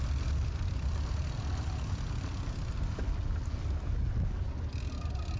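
Low wind rumble buffeting the microphone while a BMC mountain bike rolls along, its tyres going from grass onto a concrete path, with a few faint ticks.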